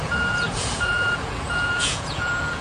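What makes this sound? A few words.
truck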